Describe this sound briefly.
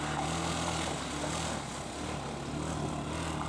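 Quad ATV engine running as it is ridden through mud, its engine note rising and falling with the throttle.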